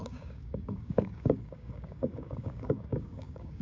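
A small spatula stirring thick, foamy shaving-cream-and-glue puffy paint in a red plastic bowl, giving irregular soft knocks, about two or three a second, as it hits the bowl.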